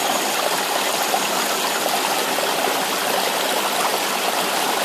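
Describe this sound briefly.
A river flowing steadily: an even rush of water.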